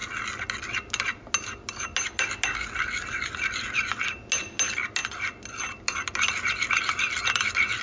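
A metal spoon stirs thick mayonnaise and banana-ketchup sauce in a ceramic bowl, clinking and scraping against the bowl again and again. The scraping turns steadier near the end.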